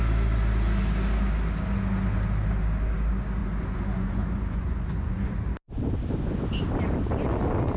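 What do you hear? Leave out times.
A car engine idling close by, a steady low hum that fades.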